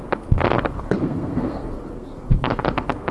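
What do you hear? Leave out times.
Aerial fireworks shells bursting in quick succession: sharp bangs and clusters of crackling over a low rumble.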